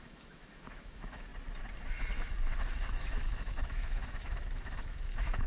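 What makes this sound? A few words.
fishing reel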